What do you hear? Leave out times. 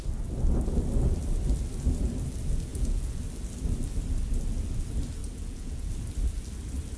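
Steady hiss of rainfall.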